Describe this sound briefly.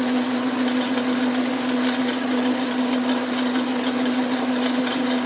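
Metal lathe running steadily in back gear while a 3/4-inch reamer cuts into the bore of the spinning workpiece: a steady motor hum with a whine above it.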